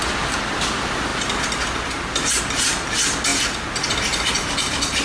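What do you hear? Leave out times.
Paintbrush scrubbing paint onto a stretched canvas.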